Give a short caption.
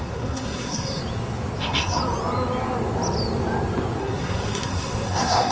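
Outdoor ambience: a steady low hum with scattered faint, short, high chirps.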